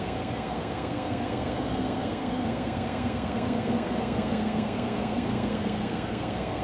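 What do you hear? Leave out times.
Steady mechanical hum with an even hiss.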